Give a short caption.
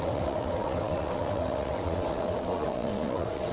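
HO scale model coal hopper cars rolling past on the track: a steady, even noise of small wheels running on rail.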